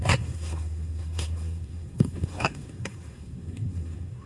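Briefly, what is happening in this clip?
Scattered clicks and light knocks with rustling from a person moving about on foot with a handheld camera.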